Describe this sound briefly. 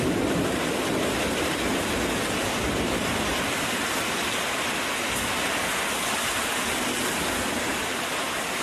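Heavy rain pouring steadily in a thunderstorm.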